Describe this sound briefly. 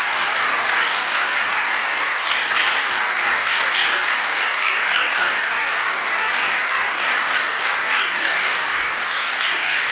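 An audience applauding, steady and unbroken.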